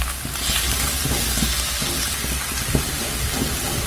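Diced onions sizzling as they are lightly sweated in a cast-iron skillet, stirred with a wooden spatula that scrapes across the pan now and then.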